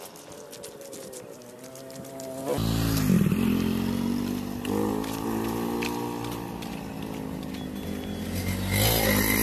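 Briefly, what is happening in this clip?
Motor vehicle engines running and revving, their pitch rising and falling.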